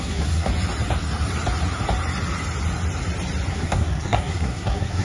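BR Mark 1 passenger coaches rolling past close by: a steady low rumble with scattered clicks of wheels running over rail joints.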